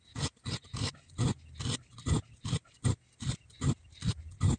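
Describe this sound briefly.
Steel butter knife scraped across a sharpening stone, grinding off its serrated teeth.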